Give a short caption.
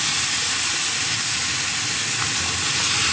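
Soy sauce being poured onto chopped chicken on a hot flat-top griddle, sizzling: a steady hiss that jumps up as the sauce hits the hot metal and holds at that level.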